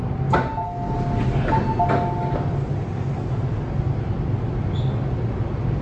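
MTR M-train passenger doors opening at a station: a click as the doors release, then a two-note high-low door chime sounding twice as the sliding doors open, over the train's steady low hum.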